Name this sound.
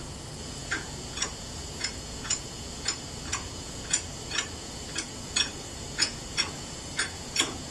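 clicks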